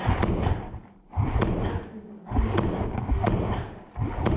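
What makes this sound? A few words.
footsteps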